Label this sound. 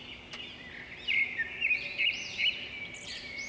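bird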